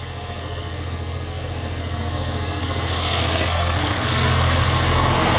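A Taiwan Railways R100-series diesel-electric locomotive approaching on the next track with its engine running, growing steadily louder and drawing alongside near the end.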